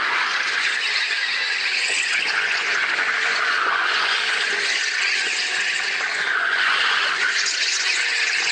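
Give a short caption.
Formula Student race car's tyres squealing continuously as it spins donuts on brick paving, the squeal loud and wavering as the car circles.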